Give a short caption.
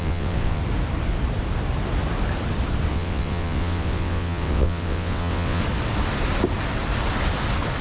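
Steady roar of a broad waterfall in flood, high muddy water pouring over the drop and rushing past the rocks, with wind buffeting the microphone.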